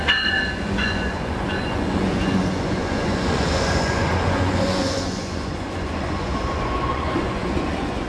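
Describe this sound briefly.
GE Genesis P42DC diesel locomotive running as it brings an Amtrak passenger train slowly past, with a steady low engine rumble.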